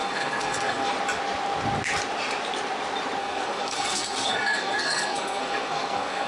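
Scattered light clinks of small brass bells and brass tube beads being handled while a chime is assembled, with one sharper click about two seconds in, over a steady faint hum.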